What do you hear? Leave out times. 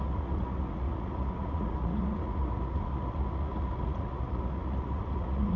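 Steady road and engine noise inside a car cruising at highway speed, heard from the dashboard.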